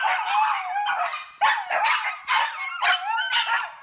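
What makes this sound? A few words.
dog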